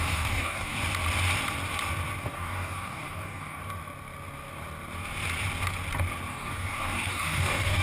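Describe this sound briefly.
Honda CRF dirt bike's four-stroke single-cylinder engine running under way on a rough trail, with wind on the microphone.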